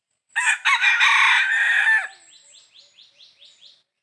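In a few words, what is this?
rooster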